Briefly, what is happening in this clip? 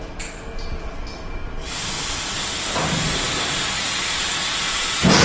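A few light metallic clicks.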